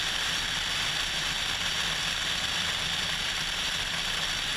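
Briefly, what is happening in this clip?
Cessna 172SP in flight: its four-cylinder Lycoming IO-360 engine and propeller running steadily at a constant power setting. Heavy wind rush over the externally mounted camera's microphone.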